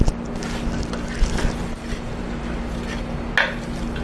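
Wooden spoon stirring a thick, chunky mix of ground beef, beans and corn in a slow cooker's ceramic crock: low thuds and scraping, then a sharp click about three and a half seconds in, over a steady low hum.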